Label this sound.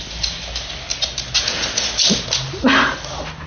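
dog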